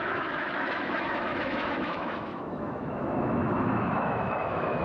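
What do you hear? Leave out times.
Four Northrop F-5E Tiger II jets, each with twin J85 turbojets, flying past in close formation with continuous loud jet noise.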